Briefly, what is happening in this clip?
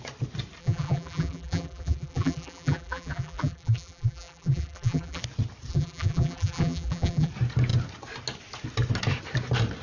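Dogs licking and gnawing at blocks of ice frozen with dog biscuit and mixed vegetables: a rapid, uneven run of licks, crunches and teeth clicking on ice.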